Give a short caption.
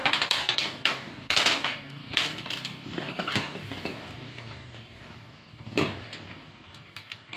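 Corrugated galvanized iron roofing sheets clanking and rattling irregularly as they are worked on.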